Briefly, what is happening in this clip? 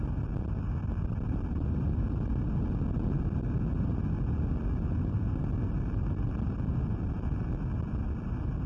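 Hydrophone recording of the 2011 magnitude-9.0 undersea earthquake off Honshu, Japan, sped up into the range of human hearing.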